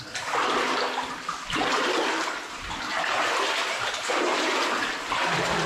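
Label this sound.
wading water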